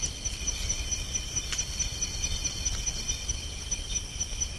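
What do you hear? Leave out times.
Night insects, crickets, trilling in a steady chorus at several pitches, over a low background hiss.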